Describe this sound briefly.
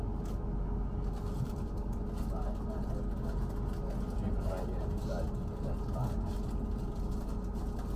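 Interior of a Class 444 Desiro electric multiple unit running along the line: a steady low rumble of wheels on rail, with a steady hum from the train's traction equipment.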